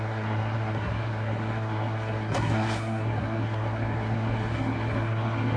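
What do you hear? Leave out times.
Lattice-boom truck crane's diesel engine running steadily as the crane drives along a wet road, growing slowly louder as it approaches, with tyre hiss on the wet surface.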